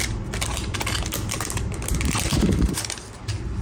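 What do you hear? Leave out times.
Foil wrapper of a Panini Prizm football trading-card pack crinkling and crackling as it is torn open and the stack of cards slid out, a quick run of small clicks.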